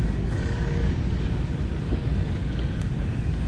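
Steady low background rumble of a large store's interior, with a couple of faint ticks near the end.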